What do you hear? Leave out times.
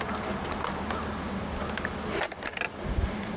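Scattered clicks and taps of hands and a screwdriver handling a laptop's plastic underside.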